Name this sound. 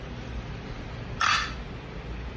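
toy dishes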